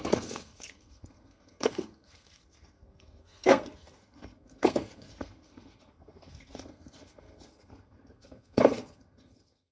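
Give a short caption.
Split firewood being set down piece by piece onto charcoal in a metal fire tray: five sharp wooden knocks spread through the stretch, with faint handling sounds between them.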